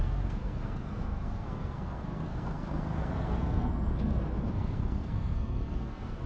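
Street traffic: motor vehicles driving by with a steady low rumble that swells a little past the middle.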